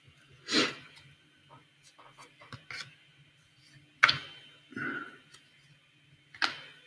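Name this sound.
card pack wrapper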